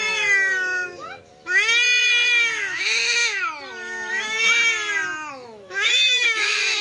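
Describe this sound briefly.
Two cats in a territorial standoff, yowling at each other.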